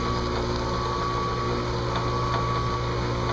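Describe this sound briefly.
Delta Shopmaster drill press running with a steady low hum, its chuck holding an abrasive bit for engine-turning a metal dash panel.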